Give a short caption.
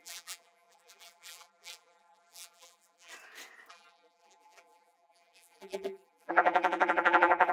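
Wall work: a hand-held piece rubbed and scraped against a rendered wall.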